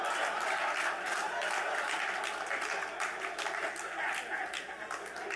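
Audience clapping and laughing, many overlapping claps over crowd noise, the applause thinning out and fading toward the end.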